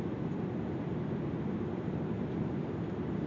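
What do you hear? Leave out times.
Steady jet airliner cabin noise at cruise: an even low rumble of engines and rushing air, with a few faint ticks.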